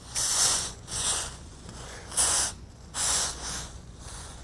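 A wet paper towel pressed and wrapped around a hot metal crucible, giving about six short hissing bursts as the water meets the hot metal and cools it.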